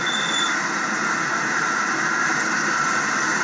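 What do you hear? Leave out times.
A sustained mechanical squeal over a steady noise.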